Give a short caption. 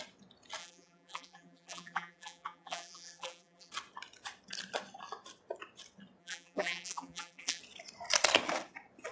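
Close-up eating of pani puri: crisp hollow puris crunched and chewed wet, full of spiced water, with many small crackles and smacks. Water splashes as the puris are dunked in the pani.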